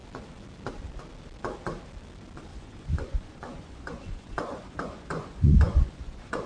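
Pen tip tapping and scratching on a writing-board surface as words are handwritten: faint, irregular light clicks, with a couple of soft low thumps about three-quarters of the way through.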